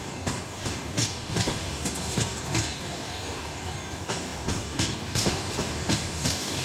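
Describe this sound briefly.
Passenger train coaches rolling past as the train pulls out, with a steady rumble of wheels on rails and a regular clickety-clack as the wheels cross rail joints.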